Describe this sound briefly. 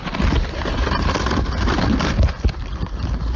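Plastic sled being towed up a snowy hill on a homemade rope tow, its hull scraping and rattling unevenly over the snow.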